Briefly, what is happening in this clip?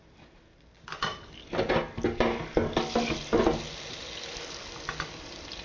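Tempura-battered bitter melon deep-frying in hot oil in an electric deep fryer.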